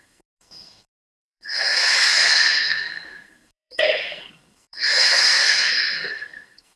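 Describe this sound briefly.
A woman breathing heavily into a close headset microphone.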